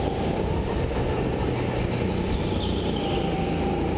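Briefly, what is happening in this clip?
Go-kart driven hard on a track, heard from the driver's seat.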